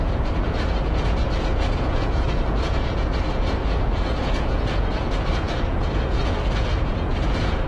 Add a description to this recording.
hum of the fan + rattle of air-conditioning grating covering the machine. dominating the atmosphere of this peaceful garden